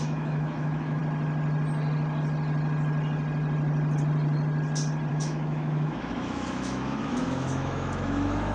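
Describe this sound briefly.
Bus engine and drivetrain heard from inside the passenger saloon while the bus is under way.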